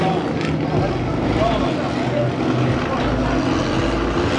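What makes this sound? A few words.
motorcycle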